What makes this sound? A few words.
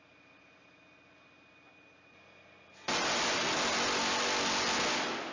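rotary cannon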